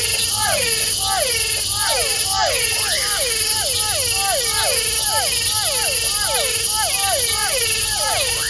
Gran Sabana, Venezuela - Toads and frogs during the night in Gran Sabana
During the night in the forest in Venezuela, frogs, toads and crickets singing...
Recorded close to Santa Elena de Uairen in Gran Sabana Venezuela.
Sound recorded by a MS setup Sennheiser Microphone MKH50+MKH30
Sound Devices 302 mixer + Sound Devices 744T recorder
MS is encoded in STEREO Left-Right
recorded in february 2011
Bolívar, Venezuela, 13 February 2011, 20:00